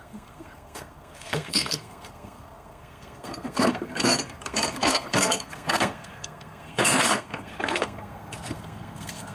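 Metal hand tools clinking and clattering as they are picked up and set down on a vehicle's fender and engine bay: a couple of sharp knocks about two seconds in, a quick run of clanks from about three and a half to six seconds, and a longer rattle near seven seconds.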